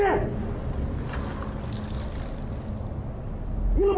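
A single short shouted drill command right at the start, falling in pitch, then a steady low outdoor rumble and hiss with faint rustling as the ranks of recruits raise their hands to salute.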